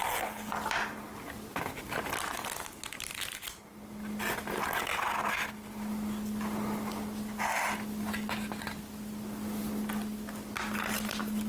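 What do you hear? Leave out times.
Plastic and foil food packaging crinkling and tearing as it is handled and opened, with many small irregular crackles and rustles. A low steady hum comes and goes underneath.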